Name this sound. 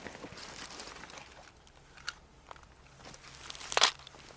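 stove panels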